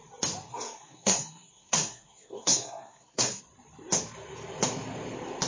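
Two sledgehammers striking hot iron on an anvil in turn while a blade is forged by hand. A sharp metallic blow lands about every three-quarters of a second, eight blows in all.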